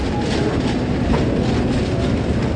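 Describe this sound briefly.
Metal shopping cart rolling across a hard store floor, its wheels and wire basket rattling steadily.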